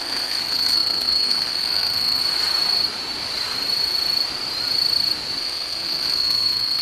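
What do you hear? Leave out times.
Insects chirring in a steady, high-pitched trill.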